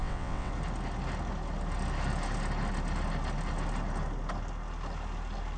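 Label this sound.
car engine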